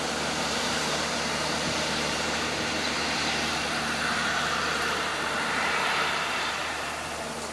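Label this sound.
engine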